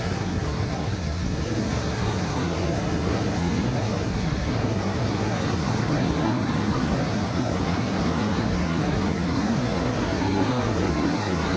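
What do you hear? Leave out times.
Steady rushing noise of a car driving along at an even speed: tyre roar on the asphalt mixed with wind rush, heaviest in the low range and unbroken throughout.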